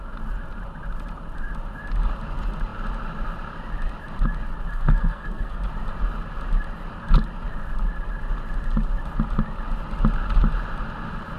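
Mountain bike rolling downhill on a gravel track: steady tyre crunch and rattle with a low wind rumble on the microphone, and a few sharp knocks from bumps, the loudest about halfway through.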